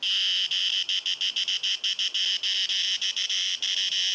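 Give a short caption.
Cicada giving its distress buzz while seized by a praying mantis.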